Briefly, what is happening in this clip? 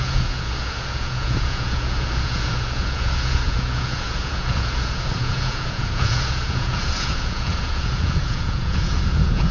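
Suzuki outboard motor running steadily as the boat moves under way, with wind buffeting the microphone and water rushing past the hull.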